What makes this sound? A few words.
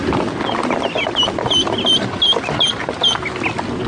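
duckling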